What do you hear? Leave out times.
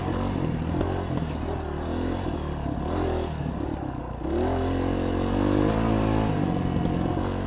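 Honda 230 dirt bike's single-cylinder four-stroke engine running under load on a trail ride, its pitch rising and falling again and again as the throttle opens and closes.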